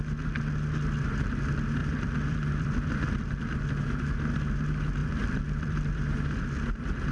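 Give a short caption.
Snowmobile engine running at a steady cruising speed, a constant loud drone with no change in pitch.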